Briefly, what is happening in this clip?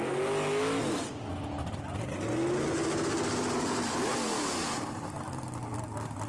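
Two drag race cars idle at the starting line with a steady engine note.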